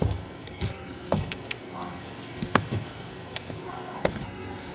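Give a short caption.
Irregular knocks and thumps on a bass boat's deck as a freshly landed fish is handled.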